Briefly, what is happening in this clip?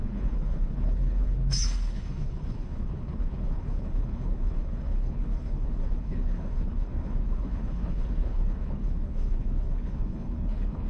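Coach engine running steadily with a low drone, heard from inside the cabin.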